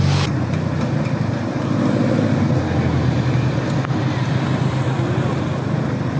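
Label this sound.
car engine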